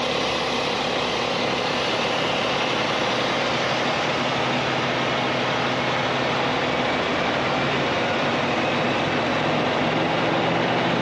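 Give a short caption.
Semi-truck diesel engine under way at low speed.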